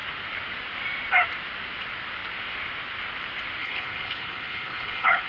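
Steady background hiss with a faint constant high tone, broken twice by a short animal call, once about one and a half seconds in and once near the end.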